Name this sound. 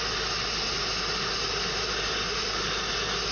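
sandblaster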